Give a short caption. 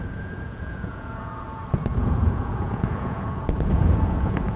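Aerial fireworks shells bursting.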